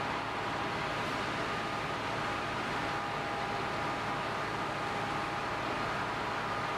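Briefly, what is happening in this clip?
Fire apparatus at a working fire: the diesel engines and pumps of the fire trucks running steadily, with a steady whine over a constant noisy din.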